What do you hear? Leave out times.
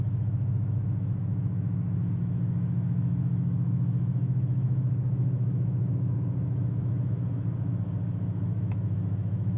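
Diesel engine of a grab-crane gravel carrier ship running steadily under way, a continuous low hum.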